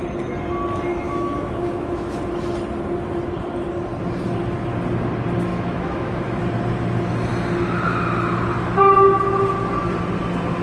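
Tokyo Metro 9000 series train standing at the platform with a steady low hum. About eight and a half seconds in it gives one short, loud horn toot just before pulling away.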